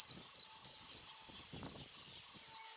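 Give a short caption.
Insects, crickets or bush-crickets, chirping in the grass.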